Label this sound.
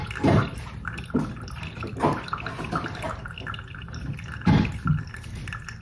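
coffee maker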